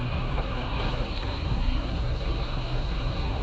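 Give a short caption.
Hot-air rework station blowing steadily on the PS5 motherboard's HDMI port to melt its solder for removal: an even rushing of air over a low hum.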